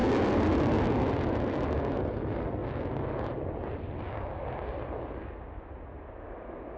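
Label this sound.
jet aircraft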